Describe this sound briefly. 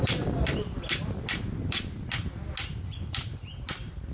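Steel claw hammer striking a nail into the wooden frame of a chicken-wire fish pot.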